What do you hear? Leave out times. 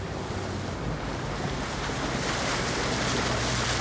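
Motorboat engine running steadily under way, a low drone beneath the rush of water and wind buffeting the microphone.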